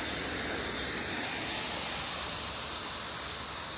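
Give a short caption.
Steady rushing of gusty wind ahead of an approaching severe thunderstorm, with a high, even insect buzz in the background.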